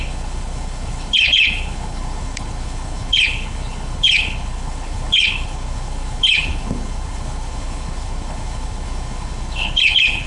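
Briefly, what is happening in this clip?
Budgerigar chirping.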